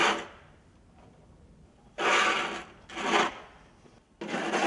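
Snow shovel scraping along a snowy walkway, four rasping scrapes, the last one the longest.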